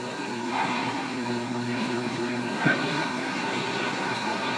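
Airline 62-361 tube radio's speaker between AM stations as the dial is turned: steady hiss and hum, with a short whistle about a second in and a higher one near the middle.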